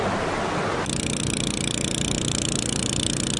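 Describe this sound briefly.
Steady rushing of river water.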